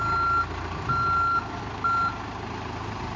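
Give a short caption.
Caterpillar 416E backhoe loader's diesel engine running.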